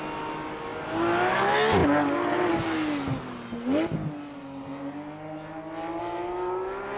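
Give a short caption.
Porsche 911 GT3 RS's naturally aspirated flat-six engine revving hard, its pitch climbing and dropping again and again through gear changes.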